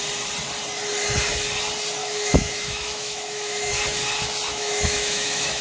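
Moolan cordless stick vacuum in handheld mode running at a steady pitch, its nozzle working over fabric couch cushions. Three dull knocks come along the way.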